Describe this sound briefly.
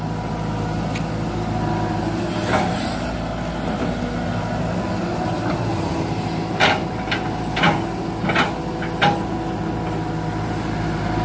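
Hitachi hydraulic excavator's diesel engine running steadily under work.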